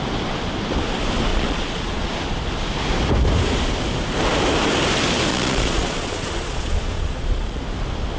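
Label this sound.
ocean waves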